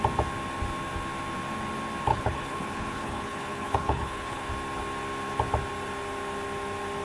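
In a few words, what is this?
computer mouse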